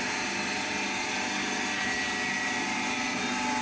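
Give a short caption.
Electric meat band saw running steadily.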